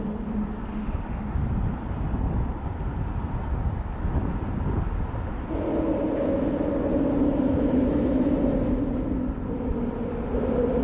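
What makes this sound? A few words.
motor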